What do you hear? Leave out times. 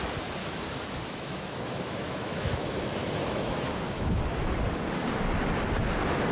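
Pacific Ocean surf breaking and washing up a rocky sand beach, a steady rush that swells and ebbs with the waves.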